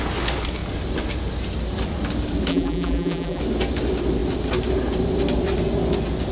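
A small old Lhasa Apso's paws pattering as it walks, with light irregular clicks a few times a second over a steady low background hum.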